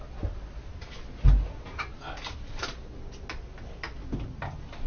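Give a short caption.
Irregular light clicks and taps of decorations being handled and set in place on a home altar.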